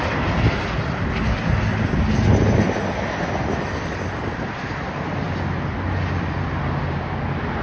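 Bombardier CRJ regional jet's two rear-mounted jet engines on landing, a steady rush of jet noise, a little louder about two and a half seconds in, with wind buffeting the microphone.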